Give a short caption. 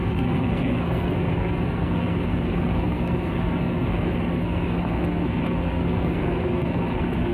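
Steady drone of vehicle engines idling.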